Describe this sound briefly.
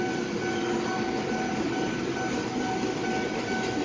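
A commuter electric train rumbles through the level crossing, its wheels clattering on the rails, while the crossing's warning bell rings in a steady repeating pattern.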